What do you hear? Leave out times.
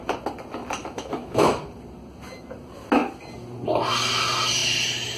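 Small clicks and clattering of metal and plastic coffee-maker parts being handled.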